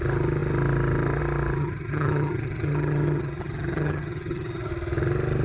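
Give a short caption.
Dirt bike engine running and revving up and down through a ride over rough grass, with rattling knocks as the bike goes over bumps.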